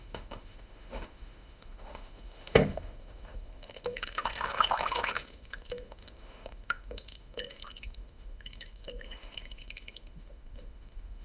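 Water in a steel pot being stirred and splashed as an egg is fished out with a cloth oven mitt. A sharp knock comes about two and a half seconds in and a splash follows. Then come scattered drips of water falling back into the pot, each with a short ring.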